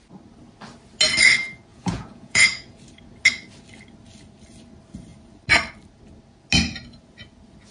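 Metal fork clinking against a ceramic plate while stirring crumbled cheese and chopped parsley, about six sharp clinks at uneven intervals with soft scraping between them.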